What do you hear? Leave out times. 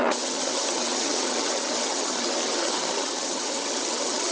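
Compressed-air paint spray gun hissing steadily while spraying, with a steady low hum underneath.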